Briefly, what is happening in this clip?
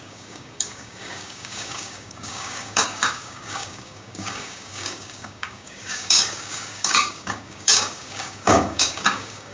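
Hands kneading a mashed raw-banana cutlet dough in a stainless steel bowl: irregular clinks and knocks against the metal bowl, a few at a time.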